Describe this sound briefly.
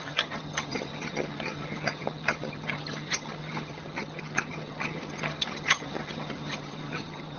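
Close-miked chewing of a mouthful of pressed pork slices (pyeonyuk), with irregular wet mouth clicks and smacks.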